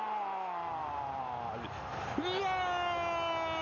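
A man's long drawn-out "gol" cry, a football commentator's goal call: one long shout sliding down in pitch, a short breath just before the halfway point, then a second long cry held on one note.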